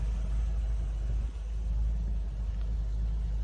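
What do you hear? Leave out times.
Small-block Ford V8 in a 1956 Ford F100 idling steadily.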